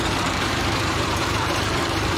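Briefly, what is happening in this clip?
Engine of a farm tractor hauling a water tank passing close by.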